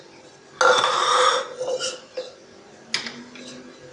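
A sharp knock about a second in, followed by a brief clattering rattle, as kitchen utensils are set down and handled on a stone countertop; then a few faint taps and clicks.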